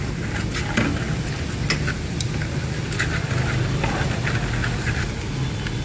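Shallots, garlic and green-onion roots frying gently in caramel and oil in a metal wok, with scattered ticks of chopsticks stirring against the pan over a steady low hum.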